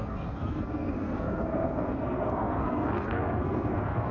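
Jet noise from an F-22 Raptor's twin Pratt & Whitney F119 turbofan engines as it flies a manoeuvring display pass overhead: a steady, deep rumble that grows a little louder after about a second and a half.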